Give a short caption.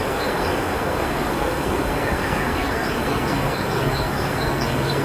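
Steady rush of flowing river water, with a small bird singing three runs of quick, high, repeated chirps over it.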